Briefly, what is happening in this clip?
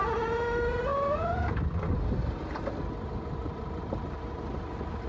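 ASV SR80 compact track loader with its diesel engine running and its hydraulics working the loader arm and bucket.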